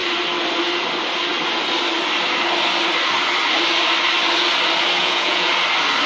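Handheld immersion blender running steadily at one constant pitch, whizzing a thin crepe batter of milk, flour and eggs in a plastic beaker.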